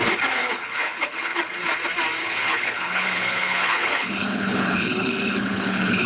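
Philips Walita countertop blender starting abruptly and running, blending raw carrot chunks with eggs, oil and sugar into cake batter. At first there is an uneven clatter as the chunks are chopped. About four seconds in it settles into a steadier whir once the mix has turned to purée.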